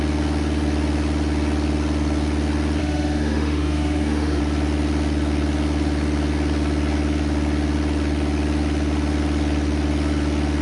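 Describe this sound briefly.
Engine and deck-wash pump running steadily, with a high-pressure water jet hissing.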